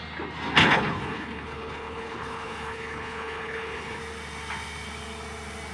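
Komatsu PC200 long-reach excavator's diesel engine running steadily with a hum. About half a second in there is one loud rattling crunch of crushed stone as the bucket digs into the gravel pile.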